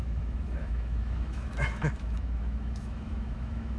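Jeep driving up a dirt trail, heard from inside the cab: a steady low engine and tyre rumble, with one short sharper sound about two seconds in.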